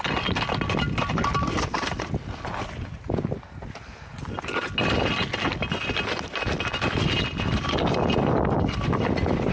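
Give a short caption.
Concrete cinder block dragged by a cord over dirt and gravel, scraping and knocking continuously.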